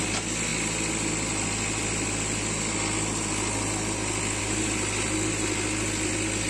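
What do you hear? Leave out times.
JCB 3DX backhoe loader's diesel engine running steadily, close by, while its backhoe digs.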